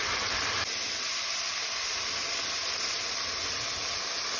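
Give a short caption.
Food frying in hot oil in a frying pan: a steady sizzling hiss in several stretches at different levels.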